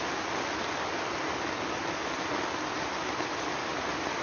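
Heavy rain pouring down on a tent, heard from inside as a steady, dense hiss of drops on the fabric.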